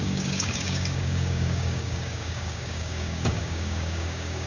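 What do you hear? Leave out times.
Water trickling and splashing from a wet cloth being wrung out over a basin, in two bursts.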